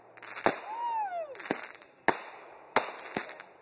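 Aerial fireworks bursting overhead: a string of five or six sharp bangs in four seconds, the loudest less than a second in. A high whistle rises and falls about a second in.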